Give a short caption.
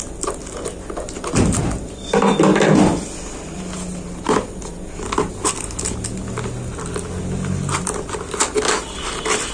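Cardboard box being opened by hand: tape torn from the seam and cardboard rustling and scraping in irregular bursts, with scattered small taps and clicks.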